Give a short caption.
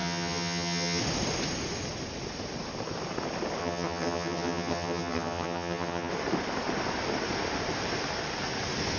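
Ocean surf breaking and washing over a cobble beach.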